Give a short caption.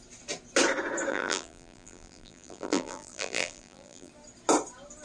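Things being handled and set down while tidying: a series of sharp knocks and clicks.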